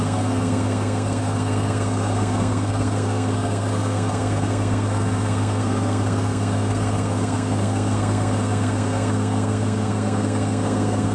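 Cirrus SR22's six-cylinder piston engine and propeller running steadily in flight: an even, unchanging drone with a strong low hum.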